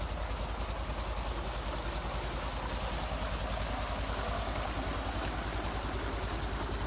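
A tubewell's pump engine running steadily with a quick, even low thudding, over the rush of water pouring from the outlet pipe into the tank.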